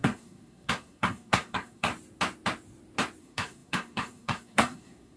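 Chalk tapping on a chalkboard while Korean letters are written: a quick, irregular run of about seventeen faint, short taps.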